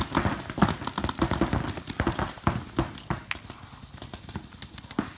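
Paintball markers firing rapid, uneven strings of pops. The firing is heaviest in the first half and thins out after the middle.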